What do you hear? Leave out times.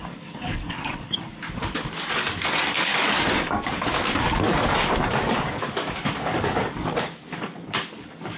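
Scattered knocks and clatters of things being handled and set down in a workshop.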